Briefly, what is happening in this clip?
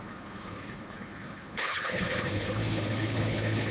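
Kawasaki ZX-6R inline-four engine breathing through a Delkevic slip-on exhaust.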